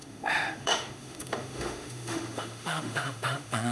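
Two sharp clicks about half a second and a second in, then scattered small handling noises, and near the end a man's wordless voice sounds over a low steady hum.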